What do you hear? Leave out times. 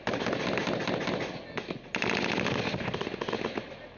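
Close, loud automatic gunfire in long, rapid bursts. The bursts are split by short pauses.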